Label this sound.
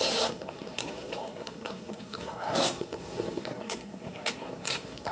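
chewing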